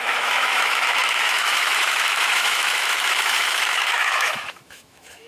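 Black & Decker Firestorm FS9500RS corded reciprocating saw switched on at its slow speed and run with no load, a steady rapid chatter of the blade stroke. It runs for about four and a half seconds, then winds down and stops.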